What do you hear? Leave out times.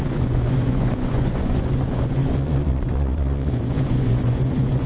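Quadcopter drone's propellers and motors humming steadily while it hovers, a constant low drone over wind noise on the microphone.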